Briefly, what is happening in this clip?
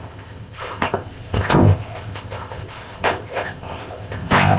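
Rustling and crinkling of a clear plastic wig package being handled, with a few heavier knocks and bumps.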